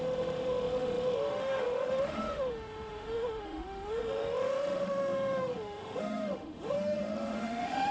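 Brushless motors and propellers of a 6-inch FPV quadcopter whining in flight, the pitch wandering up and down with the throttle. The pitch dips sharply twice about five and a half and six and a half seconds in, then climbs steadily near the end.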